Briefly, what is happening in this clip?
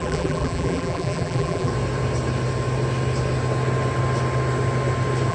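A steady mechanical hum with an even hiss and a constant thin whine, unchanging throughout.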